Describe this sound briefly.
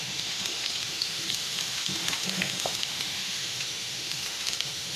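Corn-and-potato kebabs deep-frying in oil over medium heat: a steady sizzling hiss with scattered crackles and pops.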